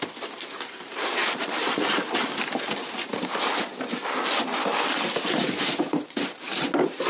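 Cardboard and crumpled packing paper rustling and scraping, with the plastic wrap on a figure box crinkling, as the box is worked out of a shipping carton; a few sharp knocks come in the second half.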